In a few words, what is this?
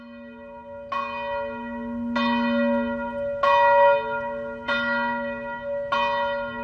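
church bell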